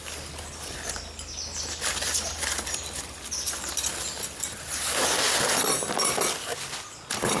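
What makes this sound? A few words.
paper rustling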